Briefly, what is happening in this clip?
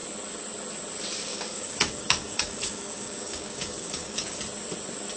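Steady high-pitched insect drone, with scattered sharp clicks and knocks from plastic bottles and bait being handled.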